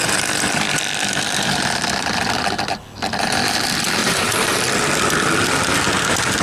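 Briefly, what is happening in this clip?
Märklin H0 model trains running on metal M-track: a steady, dense clicking and rattling of metal wheels over the rail joints and points, with the whir of the locomotives' electric motors.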